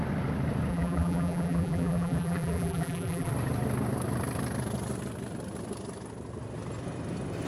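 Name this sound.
diesel locomotive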